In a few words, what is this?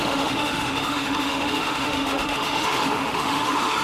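car engine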